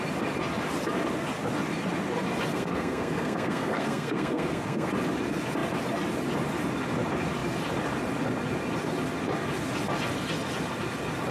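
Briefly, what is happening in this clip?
Vintage railway coach running along the track: wheels clicking over rail joints at irregular intervals over a steady running rumble, heard from an open coach window.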